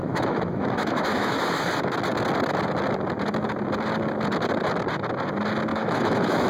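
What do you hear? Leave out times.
Polaris RZR 900 XP side-by-side driven hard over sand dunes: its parallel-twin engine runs under load, pitch rising and falling with the throttle, beneath heavy wind noise on the microphone.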